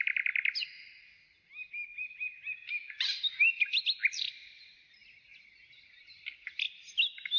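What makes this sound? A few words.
songbird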